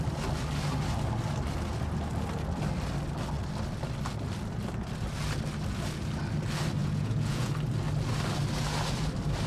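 Reflective foil bubble-wrap insulation crinkling and rustling as it is pushed and pressed into a van's wall cavity, in uneven crackles that grow louder near the end, over a steady low hum.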